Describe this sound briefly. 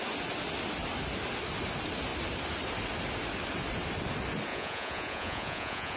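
White water rushing over a river weir, a steady, dense rush of turbulent water with uneven low rumbles of wind on the microphone underneath.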